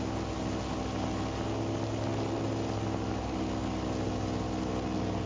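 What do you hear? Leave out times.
Titan Tornado II light aircraft's engine and propeller droning steadily, heard from inside the cockpit on a landing approach.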